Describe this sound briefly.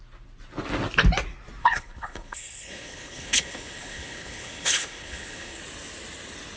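Garden hose pistol-grip spray nozzle spraying water with a steady hiss, broken by a few short sharp clicks. Just before the spray starts there is a short run of loud knocks and thumps.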